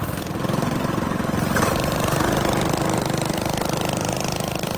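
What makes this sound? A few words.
mini bike engine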